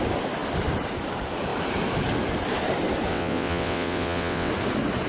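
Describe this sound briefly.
Sea waves washing steadily, with wind noise on the microphone.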